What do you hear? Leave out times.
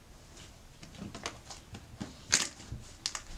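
Cream cheese slime being pressed, poked and stretched by hand: a scatter of sticky clicks and small crackling pops.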